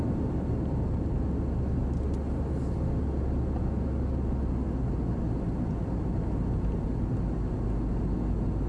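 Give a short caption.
Steady engine and tyre rumble of a car driving at speed, heard from inside the cabin.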